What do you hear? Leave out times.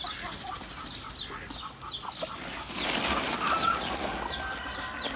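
A flock of chickens clucking and calling on and off, with a rooster crowing now and then.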